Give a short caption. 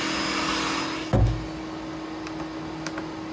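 Enclosed Bambu Lab 3D printer running, a steady fan hum with a low steady tone.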